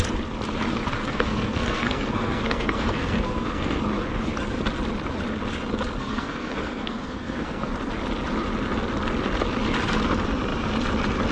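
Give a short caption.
Wind buffeting a GoPro action camera's microphone as a mountain bike rolls fast over loose dirt and rock, with tyre noise and sharp rattles and knocks from the bike over bumps.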